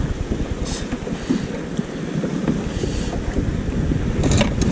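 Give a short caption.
Wind buffeting the microphone and sea water slapping against a kayak hull, a steady rumble.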